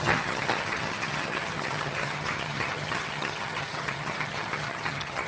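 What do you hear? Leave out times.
Audience applauding.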